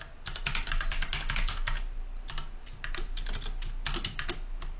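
Typing on a computer keyboard: runs of rapid keystrokes separated by short pauses.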